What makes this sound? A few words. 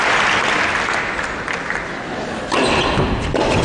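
applause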